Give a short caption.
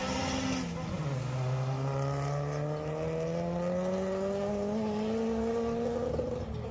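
Two drag cars launching off the line.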